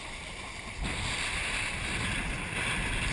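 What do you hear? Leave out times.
Wind buffeting the microphone over the rush and spray of water as a kiteboard planes across the lagoon.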